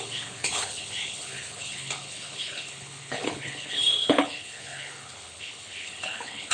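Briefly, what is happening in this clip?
Metal spatula stirring and scraping chopped onions and tomatoes frying in oil in a pan, with a steady sizzle and a few sharp clicks of the spatula against the pan.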